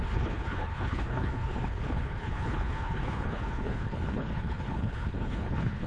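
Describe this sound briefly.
Wind rushing over a bike-mounted camera's microphone on a road bike moving at race speed, a steady rumbling noise with a thin constant whistle running through it.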